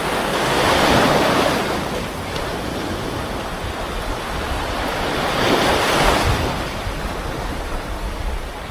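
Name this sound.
sea waves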